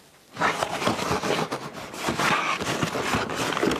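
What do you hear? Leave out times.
Brown paper mailing bag rustling and crinkling as a parcel is opened and a boxed item is slid out.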